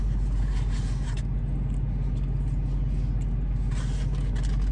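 Steady low hum of a car idling, heard from inside the cabin, with faint mouth noises of someone chewing fries.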